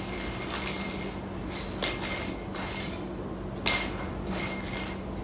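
Light clicks and clinks about once a second, the sharpest near four seconds in, some followed by a faint high ringing, over a steady low hum.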